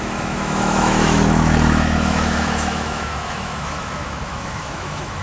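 A motor vehicle passing by: its engine swells to a peak about one and a half seconds in and then fades away.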